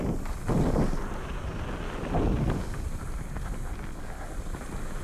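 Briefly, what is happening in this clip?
Wind rushing over the microphone of a mountain bike descending a trail at speed, with tyre and frame noise and several brief louder jolts from bumps along the way.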